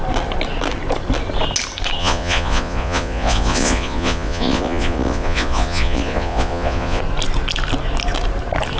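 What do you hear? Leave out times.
Close-miked eating sounds: biting into and chewing a fruit-shaped mousse dessert, with many irregular sharp, wet clicks and smacks.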